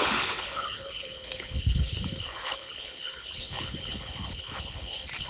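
A cast net's splash on the canal water fades out at the start. After that there is only faint, steady insect chirring, with a few low rumbles and one sharp click near the end.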